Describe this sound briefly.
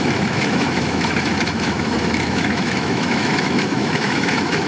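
Kubota DC-105X combine harvester running steadily while cutting rice: diesel engine together with the clatter of the header and threshing works.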